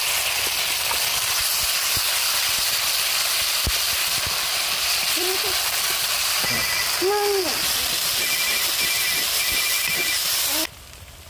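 Wet masala paste poured into hot oil in a kadhai and frying with a loud, steady sizzle as it is stirred with a wooden spatula. The sizzle stops abruptly about ten and a half seconds in.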